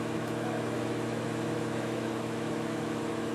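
Steady machine hum: several low tones held over a constant hiss.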